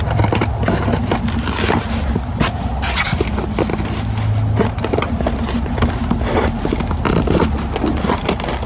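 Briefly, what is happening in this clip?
Cardboard shipping box being cut and pried open with scissors and hands: scattered snips, taps and scrapes.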